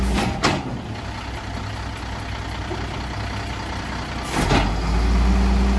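Diesel engine of a 1996 Volvo WX garbage truck running steadily, with two short, sharp air hisses from the truck's air system, one about half a second in and one about four and a half seconds in. After the second hiss the engine runs louder and deeper.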